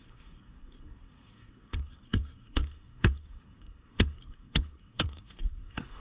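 A fixed-blade knife is knocked down through a small block of wood to split it for kindling. About two seconds in come about seven sharp wooden knocks, roughly two a second, followed by a couple of softer ones.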